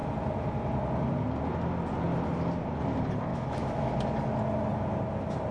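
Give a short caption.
Hino PDG-KV234N2 city bus driving, its engine and road noise running steadily with a constant whine.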